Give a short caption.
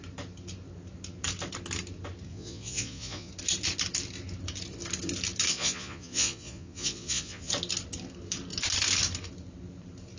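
Steel handcuffs clinking and rattling against each other as cuffs are worked off a wrist stacked with them, in irregular bursts of metallic clicks.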